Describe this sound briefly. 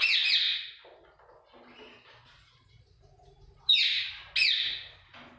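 Caged green parakeets calling.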